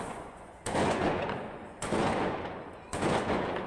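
Aerial fireworks bursting overhead: four sharp bangs about a second apart, each fading away over roughly a second before the next.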